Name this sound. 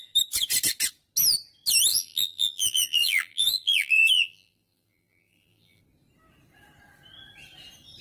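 magpie-robin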